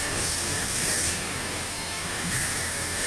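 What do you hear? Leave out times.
An 8/8 Wade & Butcher straight razor with a heavy, more-than-quarter-hollow grind, scraping through lathered stubble. It makes a faint, crisp rasp on each short pass, in a run of strokes with pauses between. The heavy grind still gives audible feedback: it is not silent.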